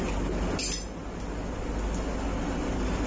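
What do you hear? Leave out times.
A metal fork clinking several times against a plate as instant noodles are slurped in and chewed, the clinks short and sharp.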